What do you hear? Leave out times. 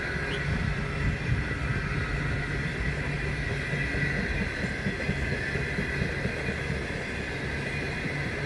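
The Ghan passenger train's carriages rolling past on the rails: a steady rolling noise of wheels on track with a low rumble and a faint high ring.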